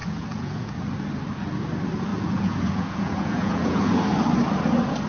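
A motor vehicle's engine running steadily, getting louder about two thirds of the way through as it passes.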